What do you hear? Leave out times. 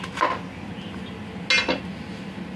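Chef's knife chopping carrot into cubes on a wooden cutting board: a handful of separate sharp knocks at uneven intervals, over a low steady hum.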